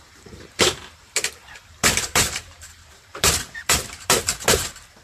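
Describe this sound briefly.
Irregular sharp knocks and clacks of bamboo being handled and fitted into a wall.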